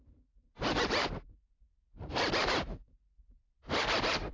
Simple vinyl record scratches using a turntable.